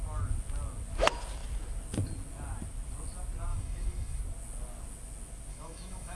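A 7-iron strikes a golf ball off the fairway turf about a second in: one sharp, crisp strike.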